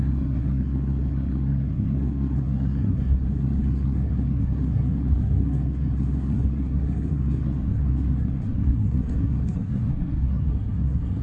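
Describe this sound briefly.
Novitec Torado Lamborghini Huracán's V10 engine idling steadily at the exhaust.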